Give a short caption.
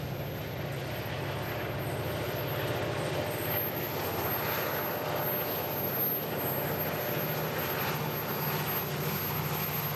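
EMD diesel-electric freight locomotives (an 81 class and a DL class) working hard hauling a loaded grain train up a grade, a steady engine drone that builds as they approach and pass.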